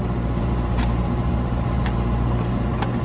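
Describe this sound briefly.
Morooka MST600 crawler forwarder's diesel engine running steadily under load while its hydraulic grapple loader lifts logs onto the bunk.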